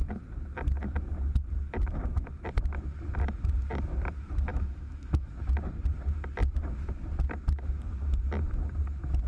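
Gusty wind buffeting the microphone of a camera mounted high on a windsurf rig: a constant low rumble, with the rush of the planing board over choppy water and frequent short knocks.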